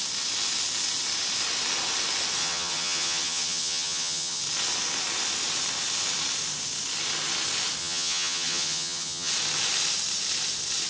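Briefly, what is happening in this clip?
Electric arc welding a steel wheel centre into a tractor wheel rim: the arc sizzles steadily as a continuous bead is run around the centre.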